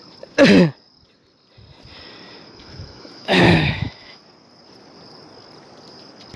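Insects chirring steadily at a high pitch, with two short, loud vocal sounds from a person, one about a second in and one halfway through, each falling in pitch.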